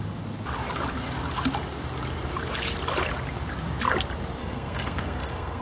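Fishing rod and reel being handled as line is wound in, with irregular ticking and rustling from the reel and rod. There are two louder brief swishy splashes about two and a half and four seconds in.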